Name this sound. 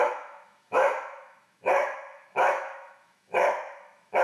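dog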